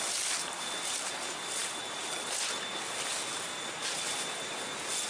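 Footsteps and rustling as people push through leafy undergrowth: a handful of short, irregular swishes over a steady hiss.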